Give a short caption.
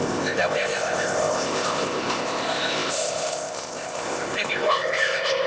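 Busy street traffic noise with vehicle horns.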